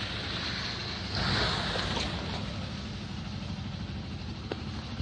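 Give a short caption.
Road traffic inside a long road tunnel: a steady noise of engines and tyres.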